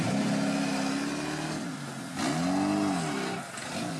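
LuAZ 4x4's engine running as the vehicle drives off under load, steady at first, then revving up and falling back once about halfway through.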